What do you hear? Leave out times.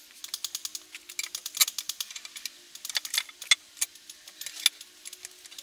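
Bench metalwork on steel tube. First comes a long run of light sharp metal taps and scrubbing as weld slag is chipped and brushed off.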